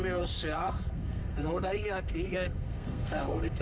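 Steady low rumble of a car driving, heard inside the cabin, under a man talking in bursts.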